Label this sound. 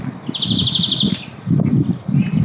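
bird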